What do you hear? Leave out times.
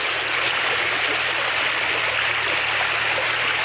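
Fast-flowing floodwater rushing in a steady, even wash.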